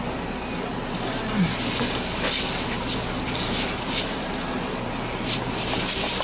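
Dry fallen leaves rustling and crackling in short, irregular bursts as brown bear cubs shuffle and scuffle over the leaf litter, over a steady low hum.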